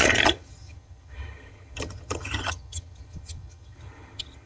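A brief loud noisy burst in the first half-second, then scattered faint clicks and light rattles of small hard objects being handled.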